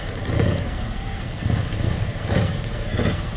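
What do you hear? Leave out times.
Motorcycle engine at low speed, its note swelling and falling in many short, uneven pulses as the throttle is worked through slow cone weaving.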